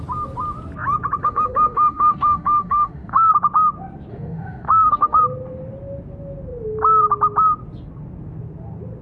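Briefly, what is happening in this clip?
Zebra dove (perkutut) with a high, small voice cooing: short notes given singly or in pairs, and several fast runs of many quick notes.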